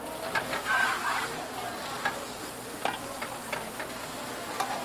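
Tap water spraying from a pull-down sink sprayer into a plastic colander in a stainless steel sink, a steady hiss. Several short knocks and clatters sound in it as the colander is handled against the sink.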